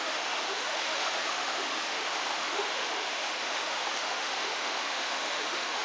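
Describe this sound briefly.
Shallow creek water running steadily over rocks in a riffle.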